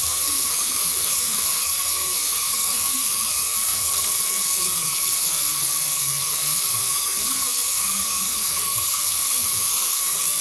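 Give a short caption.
Airless paint spray gun hissing steadily as it atomises a mist coat of paint under high pressure.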